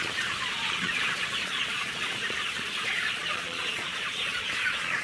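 A large flock of free-range chickens clucking all at once: a dense, steady chatter of many birds.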